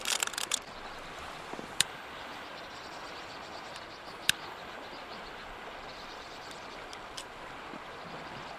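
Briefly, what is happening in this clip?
A run of sharp knocks and clinks between hard objects, some with a short metallic ring.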